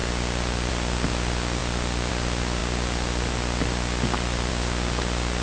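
Steady low hum and hiss, like an old worn soundtrack, with a few faint crackles scattered through it.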